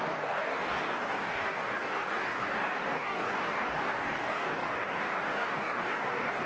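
Tennis crowd applauding a point just won, a steady dense wash of clapping.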